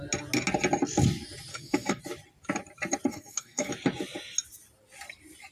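Quick metal clicks and scrapes of pliers gripping and turning a chrome wash-basin tap, working loose its worn disc cartridge, which has gone slack and lets the tap drip. The clicking is dense at first and thins out about four and a half seconds in.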